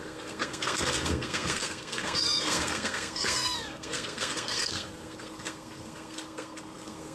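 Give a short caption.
A young kitten meowing over and over in short, high, rising-and-falling cries, begging for food.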